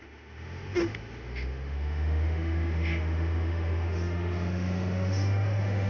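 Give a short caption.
Excavator diesel engine running, heard from inside the cab as a steady low drone.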